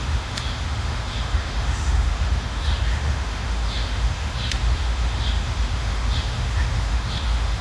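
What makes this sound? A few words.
bird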